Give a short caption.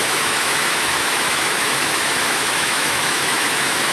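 Water pouring over a small concrete weir and splashing into the basin below: a steady rushing splash.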